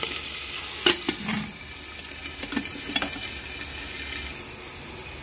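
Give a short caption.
Chopped onions and spices sizzling in hot oil in a pressure cooker, with a steady hiss of frying.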